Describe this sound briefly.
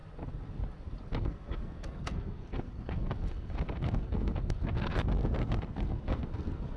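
Heavy wind buffeting on a bike-mounted camera's microphone while a road bike is ridden fast in a racing pack.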